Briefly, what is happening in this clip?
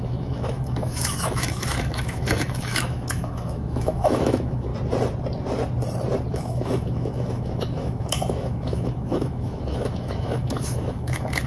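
Close-miked crunching and chewing of refrozen powdery snow ice, a quick irregular run of crisp crunches throughout, over a steady low hum.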